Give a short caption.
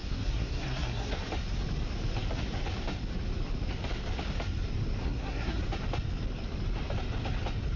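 Class 50 locomotive's English Electric 16-cylinder diesel working hard under power, heard from an open window of the coach behind it. Wheels clack steadily over the rail joints and wind buffets the microphone.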